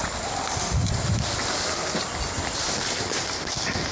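Footsteps pushing through tall dry grass and undergrowth, with a few low thuds about a second in and several sharp twig-like snaps near the end.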